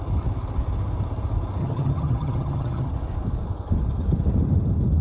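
Motorcycle running on the road, with a steady, dense low rumble.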